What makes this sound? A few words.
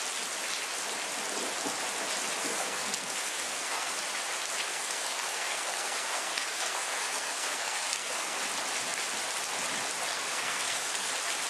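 rain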